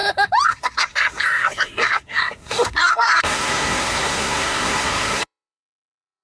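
A young child laughing and squealing in high, gliding bursts, then a burst of TV static hiss about three seconds in that cuts off abruptly into silence two seconds later.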